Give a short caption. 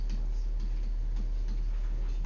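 Interactive-whiteboard pen tapping and clicking against the board in an irregular run of sharp ticks as writing strokes are made.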